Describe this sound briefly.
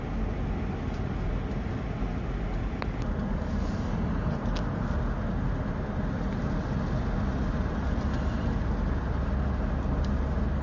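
Steady road and engine rumble of a car driving, heard from inside the cabin.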